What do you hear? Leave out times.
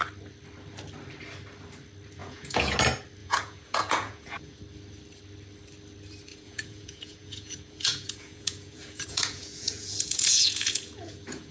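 Food-prep handling sounds: a paper sachet slit open with a knife, rustling and tearing, and powder and spices tipped and spooned into a plastic bowl. Scattered taps and clicks of utensils come throughout.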